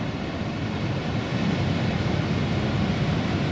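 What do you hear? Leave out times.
Waterfall pouring into its pool, a loud, steady rushing of water.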